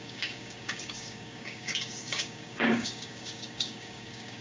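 Small clicks and scrapes of hands prying and twisting at an LED corn cob lamp's housing to free its siliconed-in driver circuit, with one sharp, louder click a little under three seconds in.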